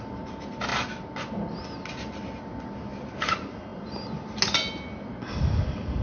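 Scattered soft clicks and taps of hands working a dough figure on a polystyrene board. About three-quarters of the way through comes a sharper click with a brief metallic ring as a steel ruler is picked up, and a low rumble follows near the end.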